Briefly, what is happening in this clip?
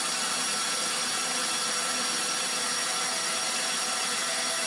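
Band saw running steadily while its blade cuts a slot into a white plastic cutting-board insert.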